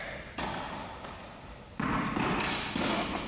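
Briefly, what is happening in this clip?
Tennis ball being hit and bouncing on an indoor court, each knock echoing in the hall.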